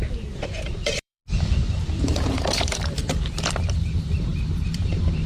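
Pot of bitter gourd and pork soup at a rolling boil: bubbling with scattered small pops over a low steady rumble. The sound cuts out completely for a moment about a second in.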